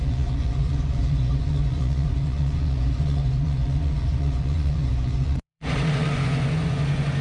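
Ford 5.0 V8 on Holley Terminator X fuel injection, idling steadily. The sound drops out completely for a moment about five and a half seconds in, then the same idle carries on.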